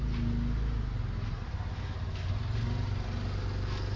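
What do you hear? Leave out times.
Steady low rumble of motor traffic running on the road close by, with a faint engine hum.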